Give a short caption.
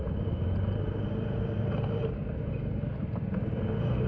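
A road vehicle's engine running steadily under way, with road noise.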